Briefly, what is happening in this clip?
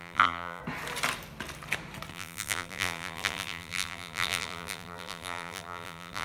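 Clear plastic bag crinkling in the hands, with the small metal screws and brass fittings inside it clicking together.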